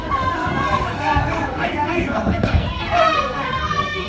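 Several voices shouting and talking over one another: a small crowd of spectators and cornermen calling out around a fight in a gym.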